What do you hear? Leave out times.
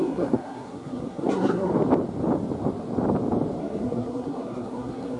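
Outdoor ambience dominated by wind buffeting the microphone, with a low steady hum underneath.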